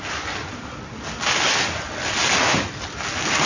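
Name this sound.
plastic wrap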